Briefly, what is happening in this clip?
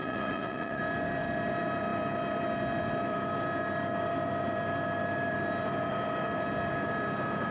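Cabin noise of an Aérospatiale AS350B Squirrel helicopter in flight: its Turbomeca Arriel turboshaft and rotor running steadily, a constant whine of several steady tones over a rumble.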